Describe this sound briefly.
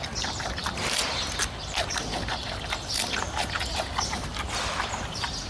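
Giant panda biting and chewing a bamboo shoot: irregular crunching and cracking of the fibrous shoot, with some snaps much louder than the rest.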